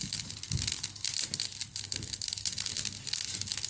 fire crackling loop
A crackling fire, outdoors at night. Recorded on a smart phone and looped in REAPER. Some slight EQ adjustment applies to dampen other sounds.
Have a sound request?
crackle, crackling, fire, flames, loop, night, outdoors, pop, sparks